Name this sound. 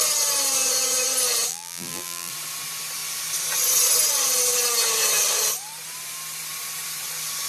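power tool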